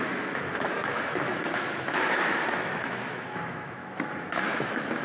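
Floor hockey sticks tapping and clacking irregularly against the hardwood floor, the ball and each other as players battle for the ball.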